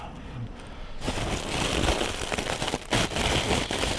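Aluminium foil crinkling and tearing as hands pull open the charred foil wrapping of an ember-baked lamb leg, a dense crackle starting about a second in.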